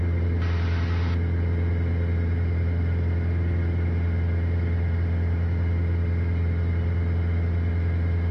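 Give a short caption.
Steady drone of a Piper PA46 Malibu's piston engine and propeller heard in the cockpit during a climb.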